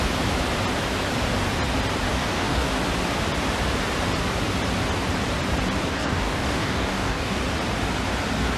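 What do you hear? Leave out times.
Steady, unbroken rush of falling water.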